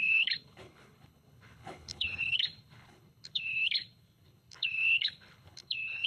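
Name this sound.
tailorbird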